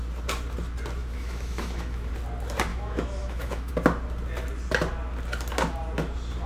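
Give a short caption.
A Bowman Sterling card box being unwrapped and opened by hand.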